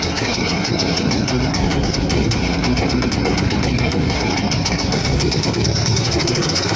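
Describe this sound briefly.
Two-stroke motorcycle engine running steadily.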